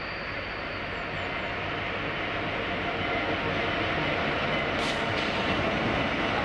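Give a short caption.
Freight train passing.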